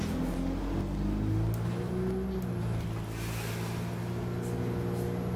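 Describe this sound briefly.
Alexander Dennis Enviro 200 single-deck bus's diesel engine, heard from inside the cabin, rising in pitch as the bus accelerates.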